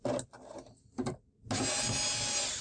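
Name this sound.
electric screwdriver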